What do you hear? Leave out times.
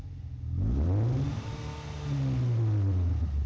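A Mazda 6's 2.0-litre four-cylinder engine revving through a Flowmaster Super 44 muffler.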